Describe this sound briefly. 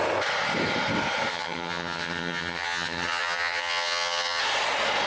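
Twin-turbine AgustaWestland AW139 helicopter running.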